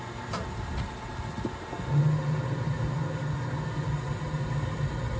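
Gas furnace starting up: the inducer fan hums, a click sounds about half a second in, then the burners light about two seconds in with a sudden, louder low rumble that carries on steadily.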